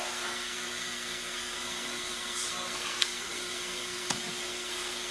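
A steady electrical hum made of two low, even tones, with a couple of faint clicks about two and a half and four seconds in.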